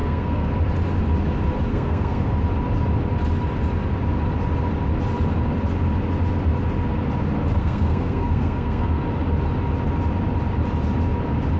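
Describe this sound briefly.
Transit bus cabin noise while driving: a steady engine and road rumble with a thin, steady high whine.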